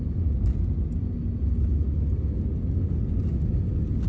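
Airliner cabin during landing: a loud, steady low rumble from the wheels rolling on the runway, heard through the fuselage, growing a little louder just after the start as the ground spoilers deploy at touchdown.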